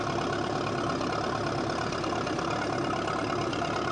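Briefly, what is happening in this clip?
1954 Ferguson TED-20 tractor's four-cylinder TVO engine running steadily under load, pulling a two-furrow plough through the soil, heard from the driver's seat.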